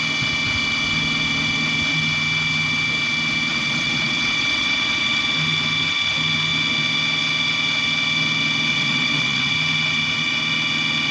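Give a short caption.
Milling machine spindle running steadily while a small cutter mills the gap into a cast-iron piston ring blank. It is a steady whine with several high, even tones, and a lower hum swells and fades a few times.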